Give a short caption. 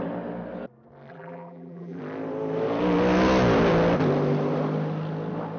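Race car engines at full throttle.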